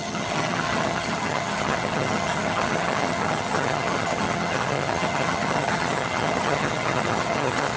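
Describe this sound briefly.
Beko WM5122S washing machine drum turning during the rinse, the motor humming and the water and curtains sloshing and tumbling.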